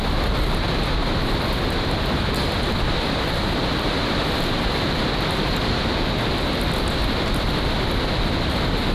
朗島村, Ponso no Tao - Inside the cave
Inside the cave, Sound of the waves, Aboriginal rally venue
Taitung County, Taiwan, 29 October 2014, 10:03